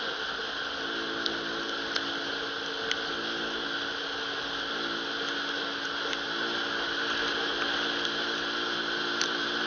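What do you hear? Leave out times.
Euro Rapido 110 scooter's engine running steadily at cruising speed, with wind and road noise.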